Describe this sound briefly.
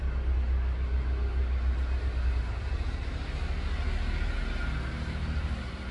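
A vehicle going past.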